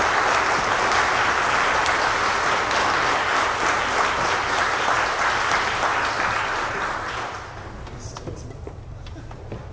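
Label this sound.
audience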